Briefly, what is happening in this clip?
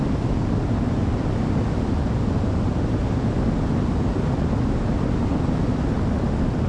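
Diamond DA62 twin-engine airplane in flight, heard from inside the cabin: a steady low drone of engines and airflow that does not change.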